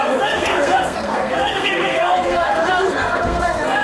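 Several voices of ringside spectators and cornermen talking and calling out over one another, a steady babble of chatter.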